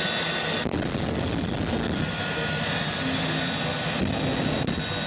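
Jet engine of a jet-powered school bus running steadily: an even rushing noise with a faint high whine through it.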